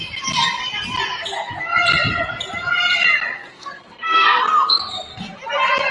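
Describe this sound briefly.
Young women's voices calling out on the court in a large, echoing gym, with a basketball being dribbled on the hardwood in short thuds.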